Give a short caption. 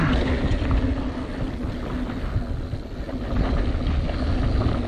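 Mountain bike descending a dirt trail, recorded on a handlebar-mounted camera: continuous tyre rumble and wind on the microphone, with a steady hum, short high squeaks and a few sharp knocks.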